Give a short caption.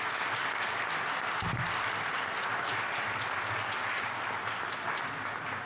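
Audience applauding, many hands clapping together.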